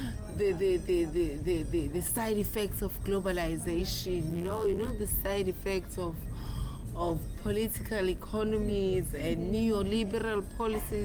Bat Centre, South Beach, Durban, South Africa - Faith for complete freedom...
The terrace of the BAT centre. Overlooking Durban's port. Jazz form the Cafe Bar. And April's elections in South Africa approaching. The Durban poet, writer and activist Faith ka-Manzi talks about her vision of complete freedom and her wish for political education of young people. Attitudes of "don't say a word!" are lingering not only in old township stories; which, none the less, she also tells. Faith ka-Manzi has been engaged in numerous political campaigns and is particularly concerned about issues of gender and sexual rights.
22 February 2009, ~14:00